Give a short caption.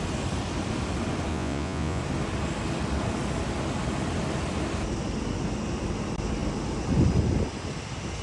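Airbus A350-941 jet engines running loud and steady, a broad rushing jet roar.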